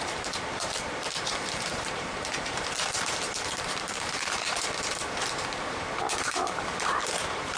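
Paper toy banknotes rustling and crinkling as they are sorted by hand, with irregular short crackles and clicks.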